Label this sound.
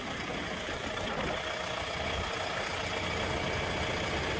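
tractor engine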